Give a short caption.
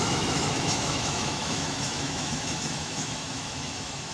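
ChME3 diesel shunting locomotive, with its six-cylinder ČKD diesel, running light past.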